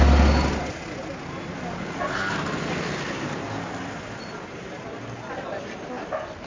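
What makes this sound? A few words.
street noise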